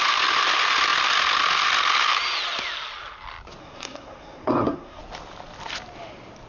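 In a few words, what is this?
chainsaw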